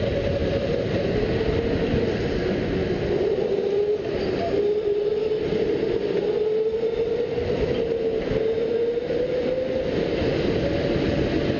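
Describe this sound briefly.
Electric indoor go-kart running at racing speed, heard from a helmet-mounted camera: a steady motor whine that rises and falls slowly in pitch as the kart speeds up and slows for the corners, over a constant loud rushing noise.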